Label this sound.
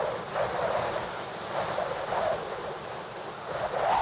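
wind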